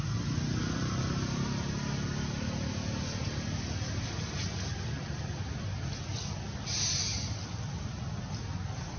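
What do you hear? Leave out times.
Steady low outdoor rumble.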